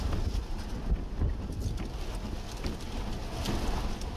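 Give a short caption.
Strong storm wind buffeting the microphone.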